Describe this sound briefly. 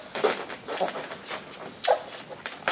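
Four-week-old Great Dane puppies suckling from their mother: a busy run of wet smacking and clicking mixed with brief small squeaks and grunts.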